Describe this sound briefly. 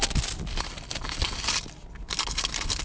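Costume jewelry clinking and a plastic bag crinkling as a bag of jewelry is emptied and pawed through in a clear plastic bin.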